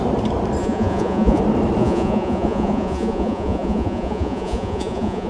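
Dubai Metro Alstom train running through an underground tunnel, heard from inside the carriage: a steady low rumble of wheels on rail, with a few faint clicks.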